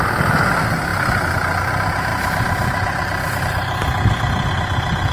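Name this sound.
tractor engine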